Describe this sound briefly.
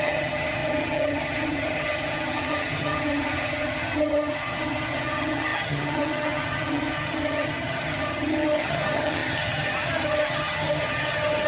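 A CNC wood-carving router running, a steady machine hum with a constant whine on top.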